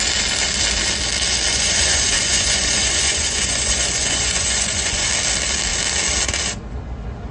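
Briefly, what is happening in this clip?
Electric arc welding on the truck frame's torn steel bumper-mount tabs, welding up the cracks.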